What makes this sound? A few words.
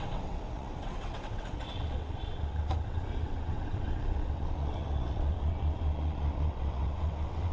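motorcycle engine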